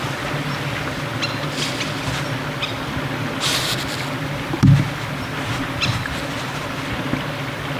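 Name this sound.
ambience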